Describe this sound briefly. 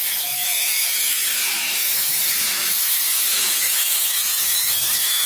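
Angle grinder cutting through the sheet-metal roof of a pickup cab, its whine wavering up and down as the wheel bites in and eases off.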